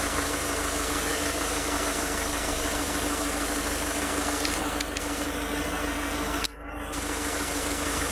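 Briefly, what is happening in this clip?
Peugeot 1.6 HDi four-cylinder turbodiesel idling steadily while injector-cleaning fluid is drawn in through the intake. It runs evenly with no injector tick-tick left, a sign the injectors have come clean.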